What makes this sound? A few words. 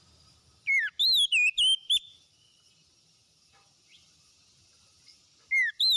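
magpie-robin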